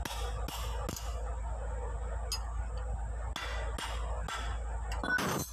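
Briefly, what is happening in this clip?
Open-end wrench on the bolts of a Landini DT85 tractor's brake housing: a run of sharp metal clicks as the wrench is worked and reset on the bolt heads to loosen them.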